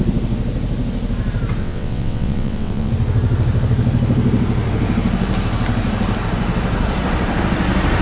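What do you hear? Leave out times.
Helicopter passing over: a low, rapidly pulsing rotor drone that swells and eases.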